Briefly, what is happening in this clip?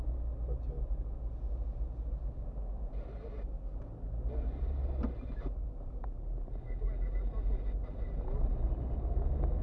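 Car driving slowly over a rough, unpaved lane, heard from inside the cabin: a steady, deep rumble of engine and tyres.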